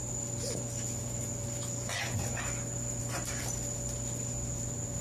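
Two dogs play-fighting: a short whimper under a second in and a louder, brief noisy burst of dog sound about two seconds in, with a smaller one a second later, over a steady high-pitched hum.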